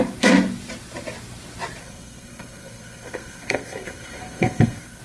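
A plate knocked twice against the rim of a glass ring mould as it is laid over it to turn out a set pudding. A few faint clicks follow, and near the end there is a dull thump as the flipped mould and plate are set down.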